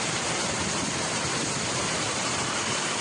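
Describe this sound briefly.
Heavy monsoon rain pouring onto a flooded street, a steady dense hiss of downpour splashing into standing water.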